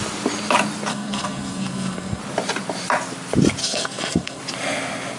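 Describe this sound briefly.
Gearing and sliding parts of a small motorized duck-target mechanism clicking and scraping irregularly as it moves.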